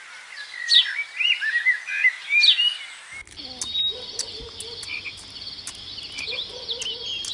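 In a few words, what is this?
frogs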